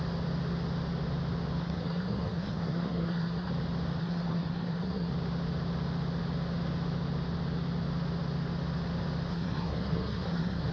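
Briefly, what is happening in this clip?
Van's RV-12's Rotax 912 engine and propeller running steadily, heard inside the cockpit, with a strong low hum and even noise that do not change.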